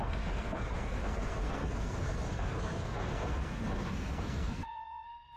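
BR Standard Class 9F 2-10-0 steam locomotive and its coaches passing close by: loud rumble and hiss with wheels clicking over the rail joints. About five seconds in this cuts off abruptly, leaving a long faint whistle note.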